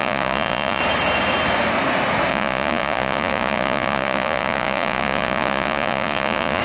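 Steady background noise with no speech, and a faint high tone held briefly about a second in.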